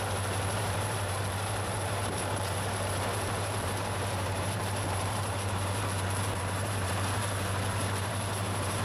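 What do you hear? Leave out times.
Steady low drone of a Canadian National diesel-electric locomotive running at speed, heard from a pacing vehicle together with its road and wind noise.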